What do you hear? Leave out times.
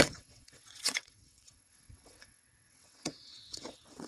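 A 1500 g Hultafors Agdor axe chopping into a fallen log.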